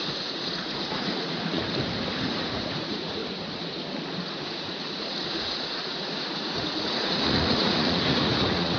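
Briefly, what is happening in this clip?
Sea waves washing against rocks.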